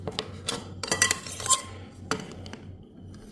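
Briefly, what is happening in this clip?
A trading card being slid into a plastic card sleeve.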